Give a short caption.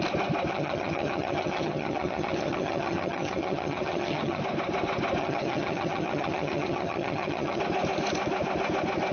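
Small boat engine running steadily at an even speed, a fast continuous chug.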